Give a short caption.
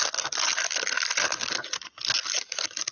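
Foil wrappers of Panini NBA Hoops trading card packs crinkling and tearing open.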